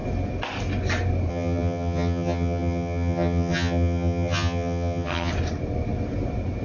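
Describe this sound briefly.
Metal palette knife tapping and scraping against a stretched canvas as acrylic paint is spread, in short, irregular clicks and knocks over a steady low hum.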